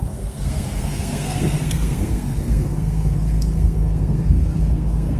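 Car engine and road noise, a steady low rumble and drone heard from inside a moving car, growing louder about half a second in.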